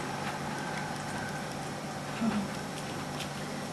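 Steady low electrical hum of room tone, with a brief soft low sound about halfway through.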